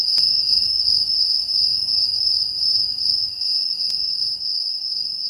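Crickets chirring in a steady high-pitched chorus, with two faint clicks, fading out near the end.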